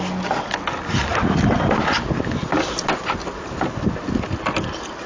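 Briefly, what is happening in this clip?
Scattered light clicks and knocks from an old gramophone's tone arm, cabinet and soundbox being handled.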